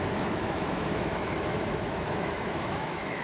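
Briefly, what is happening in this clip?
Surf simulator's standing wave: a loud, steady rush of water jetted up the ramp and curling over at the top.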